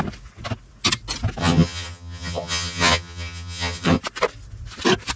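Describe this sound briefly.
Parts of a metal electric smoker being handled: irregular clicks, knocks and short scrapes.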